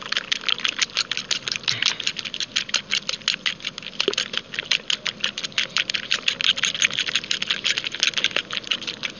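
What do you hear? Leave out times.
Rapid, even rasping strokes of cheese being grated and black pepper being ground over a bowl of raw eggs.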